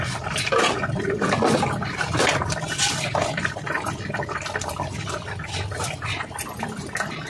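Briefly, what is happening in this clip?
Chicken curry sizzling and bubbling in a metal wok over a wood-fired mud stove, with scattered sharp metallic knocks and clanks of the lid and utensils against the pan.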